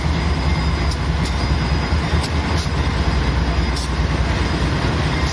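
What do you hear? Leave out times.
Railroad cars rolling past: a steady heavy rumble with the irregular clicks of wheels over the rail joints.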